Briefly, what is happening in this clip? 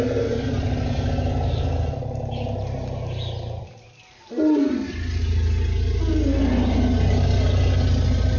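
Two elephants vocalizing: a steady deep rumble runs under drawn-out calls that fall in pitch.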